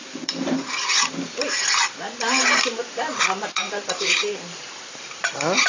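A metal spoon scraping and clicking against a metal pan and a plate as food is scooped, in a run of short scrapes.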